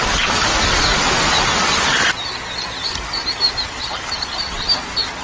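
Mother duck quacking in a rapid run of calls, several a second, over steady outdoor noise, stopping after about a second. About 2.1 s in, the sound cuts abruptly to a quieter background with faint high peeps of ducklings.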